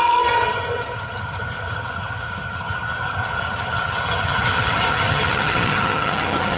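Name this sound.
train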